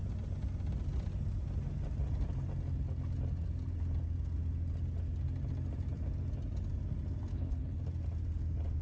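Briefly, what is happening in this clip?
Engine and road noise heard inside a moving vehicle: a steady low rumble.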